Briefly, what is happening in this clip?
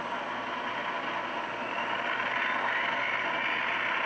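Model GE ET44AC locomotive and double-stack container cars running past on the track.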